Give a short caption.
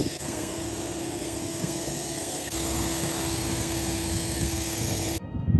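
Compressed-air gravity-feed spray gun spraying gel coat.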